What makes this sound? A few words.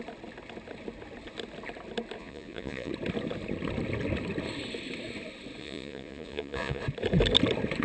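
scuba bubbles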